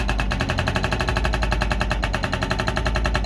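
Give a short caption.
Excavator-mounted hydraulic breaker hammering a chisel into buried rock and bedrock, a rapid, even stream of blows.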